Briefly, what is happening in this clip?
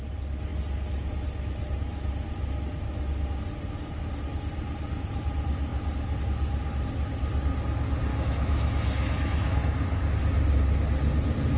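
A CSX freight train led by GE diesel locomotives approaching, its low engine rumble growing steadily louder as it nears.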